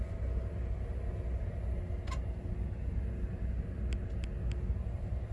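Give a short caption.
Steady low hum and rumble of a modern train's onboard equipment inside its driver's cab.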